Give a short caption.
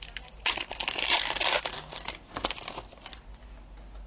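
A Pokémon card booster pack's foil wrapper being torn open and crinkled.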